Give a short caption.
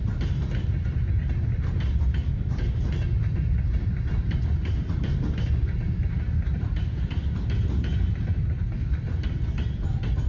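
Freight train of covered hopper cars rolling past close by: a steady heavy rumble with constant clicking and clanking of steel wheels over the rails.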